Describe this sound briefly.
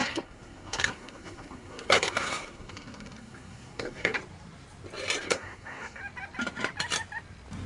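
Metal tongs and utensils clinking and clattering against stainless steel bowls, a scattered series of sharp knocks and clinks.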